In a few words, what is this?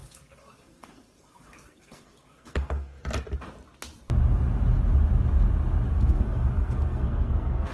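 cricket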